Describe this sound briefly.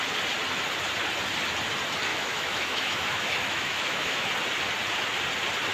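Heavy rain pouring steadily off a roof's edge onto wet ground.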